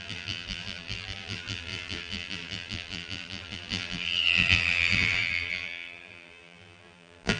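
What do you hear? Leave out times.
Fireworks firing.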